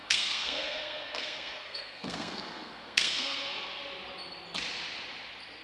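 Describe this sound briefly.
Pelota mano rally: a hard pelota struck by the players' hands and cracking off the front wall and floor, about eight sharp impacts, each one ringing on in the echo of the empty frontón. Short squeaks come between some of the impacts.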